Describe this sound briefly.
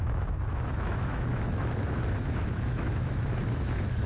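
Wind buffeting the camera microphone during a tandem parachute descent under an open canopy: a loud, steady, deep rumble of wind noise that does not let up.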